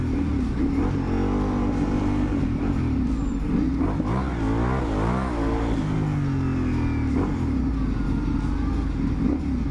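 Ducati Multistrada V4 Pikes Peak's V4 engine running at low revs in first gear, loud and close. Its pitch rises and falls with short throttle openings, several quick swings coming about three and a half to five and a half seconds in.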